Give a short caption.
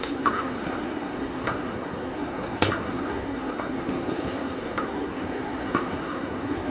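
Blanched bracken fern stalks being stirred and turned in a stainless steel basin: scattered light clinks and taps on the metal.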